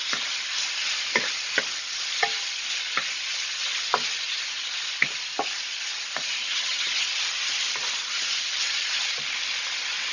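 Cubed pork sizzling in hot oil in a nonstick pan on high heat, browning. A wooden spatula stirring it clicks and scrapes against the pan now and then, mostly in the first half.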